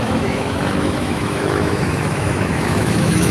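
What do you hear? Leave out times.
Street traffic: the steady engine drone and tyre noise of van-based passenger jeepneys and minibuses driving past.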